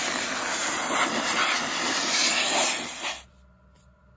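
Harbor Freight gravity-feed hand-held sandblaster hissing steadily as compressed air drives regular baking soda against a rusty steel wheel. The hiss cuts off abruptly about three and a half seconds in.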